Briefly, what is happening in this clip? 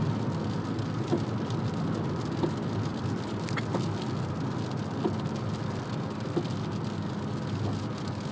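Steady road noise heard from inside a moving car: tyres hissing on a wet road, with rain on the windshield and a few faint ticks.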